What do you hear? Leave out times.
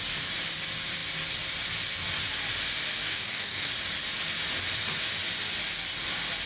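Metal lathe running, its chuck spinning a Yamaha RX King right-side clutch cover while it is turned flat, in a steady mechanical noise. The cover is warped and has been letting engine oil seep.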